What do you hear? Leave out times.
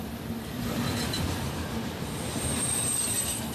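Freight train of autorack cars rolling past close at speed: a steady rumble of steel wheels on rail with a constant low hum and short, high wheel squeals now and then.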